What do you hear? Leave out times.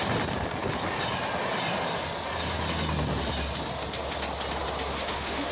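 Express passenger train hauled by a WAP-4 electric locomotive passing close at about 100 km/h: a loud, steady rush of steel wheels on rail, with clickety-clack as the coaches' wheels cross the rail joints.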